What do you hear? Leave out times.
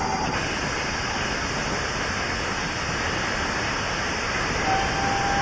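Steam tank locomotive hissing steam.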